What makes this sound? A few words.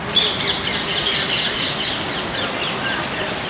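crow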